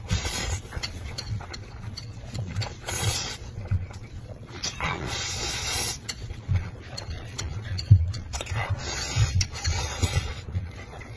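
Plastic instant-noodle packets rustling and crinkling as they are handled, in several bursts of a second or two, with soft knocks in between.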